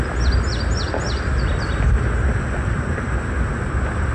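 A small bird gives a quick series of about eight short, down-slurred chirps in the first two seconds. Under it runs a steady low rumble.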